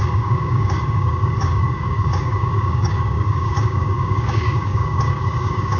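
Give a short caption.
Steady low rumble inside an ice-fishing tent.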